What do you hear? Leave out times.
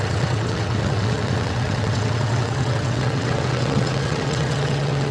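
A John Deere tractor's diesel engine running steadily while it drives along a road, heard from the driver's seat as a loud, even drone.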